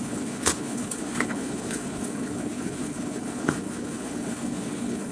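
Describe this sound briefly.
Plastic toy figures being handled and set down on a table.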